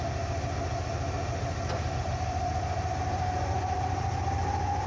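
Hardinge HLV-H super-precision toolroom lathe running in its high spindle range with a chuck mounted, a steady whine that rises slowly in pitch as the variable-speed drive is turned up toward 3,000 RPM. A single light click about two seconds in.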